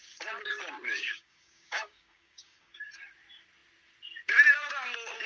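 Speech only: a man talking in short phrases broken by pauses, with the thin sound of a voice coming over an online call.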